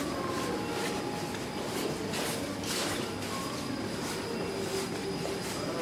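Shopping trolley rolling over a hard tiled floor, its wheels and wire basket giving a steady rattling rumble, with a brief louder clatter about two and a half seconds in.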